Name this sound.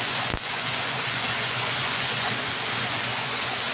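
waterfall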